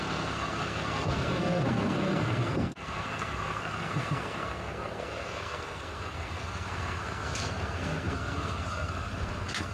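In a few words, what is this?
vehicle engine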